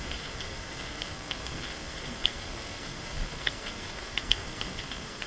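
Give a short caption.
Underwater ambience heard through the sealed housing of a Water Wolf inline camera resting on the seabed: a faint, steady hiss with many irregular small clicks and ticks, a few slightly louder.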